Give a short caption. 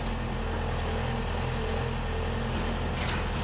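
Bobcat S205 skid-steer loader's diesel engine running steadily while it lifts a salt spreader on its forks.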